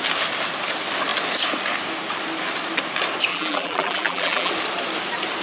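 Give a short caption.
Irregular rustling and crackling of leaves and twigs.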